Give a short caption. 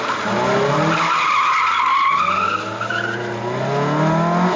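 Mazda MX-5's four-cylinder engine revving hard and dropping back over and over as the car accelerates and brakes through a tight cone course, with tyres squealing in the turns.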